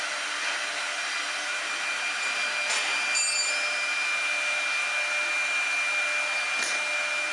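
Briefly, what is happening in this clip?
CNC router spindles carving wood: a steady high whine over the hiss of the bits cutting.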